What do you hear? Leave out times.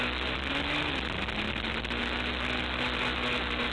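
Onboard sound of a wingless 600 micro sprint car's 600cc motorcycle engine running loud on a dirt oval.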